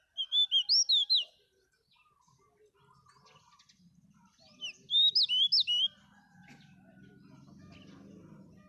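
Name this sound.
pied bush chat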